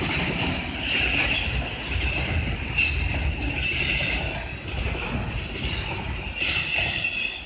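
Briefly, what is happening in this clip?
Intermodal freight train cars rolling past.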